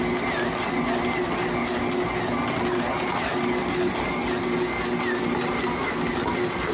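Pampered Chef Deluxe Stand Mixer running steadily on its knead setting, its motor humming as the dough hook works a bread dough, with frequent light knocks.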